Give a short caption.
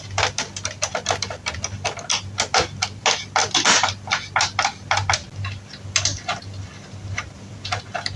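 Hand screwdriver driving screws into a wooden cot frame: a run of small irregular clicks and scrapes as the screws are turned.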